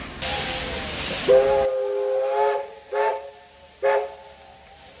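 Steam locomotive blowing off a loud hiss of steam, then sounding its whistle: one long blast of several notes at once, followed by two short toots.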